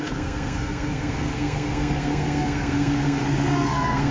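GE U20C diesel-electric locomotive passing close by, its engine running with a steady low hum that grows slowly louder.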